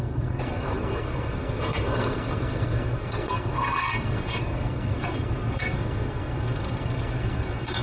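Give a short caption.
A metal spoon scraping and clinking against the inside of a stainless steel pot, lifting out burnt-on food residue that has been softened by simmering in detergent water.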